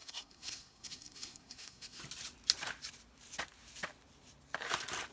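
A small hand tool scraping and picking at dry, decayed wood inside a rotted cavity in a cherimoya trunk. The strokes come in short, uneven scrapes and crunches, with a sharp click about two and a half seconds in and a longer scraping run near the end.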